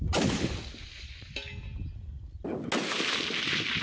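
Ruger Precision Rifle in .308 fired, a loud shot followed by a long rolling echo, then a second rifle shot about two and a half seconds later with the same long echo.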